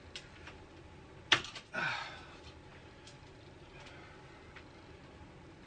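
A circuit breaker being worked loose from a house breaker panel: a sharp click about one and a half seconds in as it comes off the bus bar, then a short scraping rustle and a few faint ticks of handling.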